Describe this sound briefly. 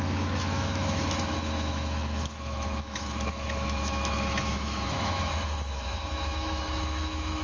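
4x4 truck engine running steadily under way on a dirt trail, heard from inside the cab, with a low rumble and a steady hum. A few short knocks come through from the truck over the bumps.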